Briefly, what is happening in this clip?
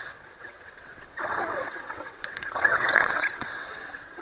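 Scuba diver breathing through a regulator.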